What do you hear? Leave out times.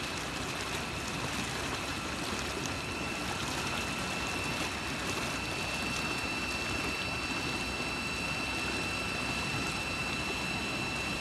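A small motor whines steadily at a high pitch over water lapping and wind noise.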